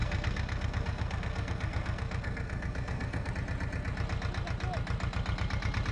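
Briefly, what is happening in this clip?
SAME tractor's diesel engine running steadily, a rapid even beat of firing pulses, while the tractor is driven slowly.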